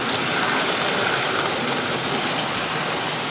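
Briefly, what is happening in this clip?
00 gauge model train, a Stanier 8F locomotive hauling car carrier wagons, running on the track: a continuous rolling rattle of wheels on rail, growing louder and fainter as the train passes.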